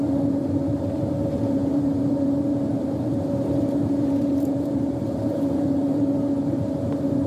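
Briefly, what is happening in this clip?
Jet airliner's engines heard from inside the cabin while taxiing: a steady hum holding a constant tone.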